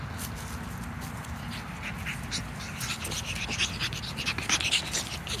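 Pug puppy panting and snuffling close by, with short crackles growing from about two seconds in. One sharp knock comes just before the end.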